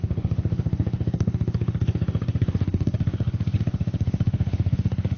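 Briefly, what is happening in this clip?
Yamaha MT-15's 155 cc single-cylinder engine idling through an Akrapovič slip-on exhaust.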